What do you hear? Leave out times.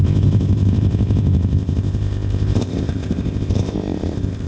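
Honda Fury's 1312 cc V-twin through its undrilled stock exhaust.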